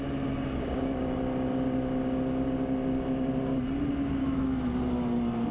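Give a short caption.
Motorcycle engine running under way.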